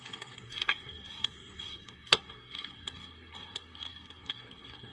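Metal ladle stirring jackfruit in coconut milk in an aluminium pot, with scattered light clicks and knocks, the sharpest a little over two seconds in.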